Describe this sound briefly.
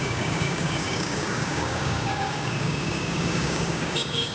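Steady city street traffic: a constant rumble of passing cars.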